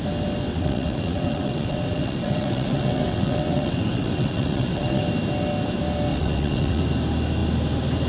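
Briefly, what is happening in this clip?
Steady jet whine and rumble of an IndiGo Airbus A320-family airliner on the apron during pushback by a tug.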